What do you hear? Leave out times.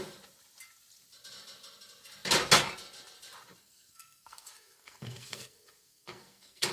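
Metal cookware clattering: a frying pan is lifted off the grate of a camp stove and a utensil scrapes and knocks against it while scooping food out.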